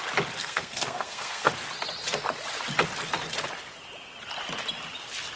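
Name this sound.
rowboat oars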